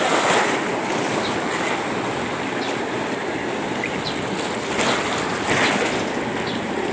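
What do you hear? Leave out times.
Small sea waves washing up onto a dark pebble beach.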